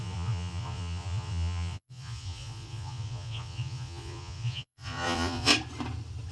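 Thekua deep-frying in hot oil in a steel kadhai: a soft sizzling and bubbling over a steady low hum. A metal ladle clinks against the pan a couple of times near the end.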